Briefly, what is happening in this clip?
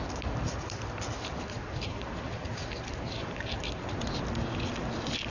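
Cat licking and smacking at a squeeze tube of lickable cat treat.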